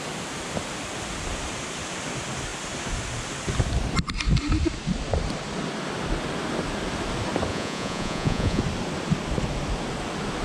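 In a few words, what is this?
waterfall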